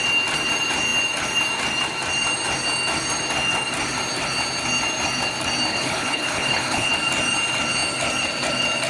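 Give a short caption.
Double-strand reverse-twist barbed wire making machine running at full production, twisting the line wires and wrapping the barbs: a steady high whine over a rapid, continuous mechanical clatter.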